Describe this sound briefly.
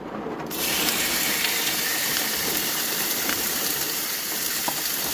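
A few knocks from food containers being handled.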